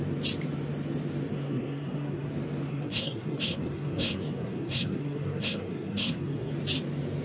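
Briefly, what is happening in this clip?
Aerosol can of black spray paint, Diton Black, sprayed in quick short bursts.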